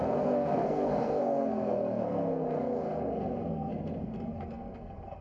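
Hobby stock race truck's engine heard from inside the cab, its pitch dropping steadily as the truck slows off the throttle after the checkered flag, then fading out near the end.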